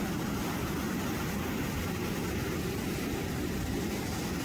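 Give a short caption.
Heavy sea surf: waves breaking and foaming up the shore in a steady low rush of water that swells gently and never stops.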